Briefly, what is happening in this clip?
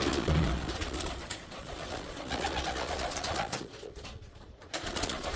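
Homing pigeons cooing.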